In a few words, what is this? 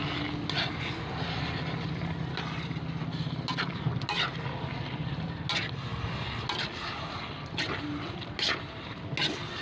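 stirring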